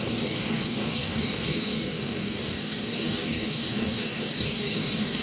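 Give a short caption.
Saab 340 turboprop's General Electric CT7 turbine engines running steadily, a continuous high turbine whine over a low engine drone.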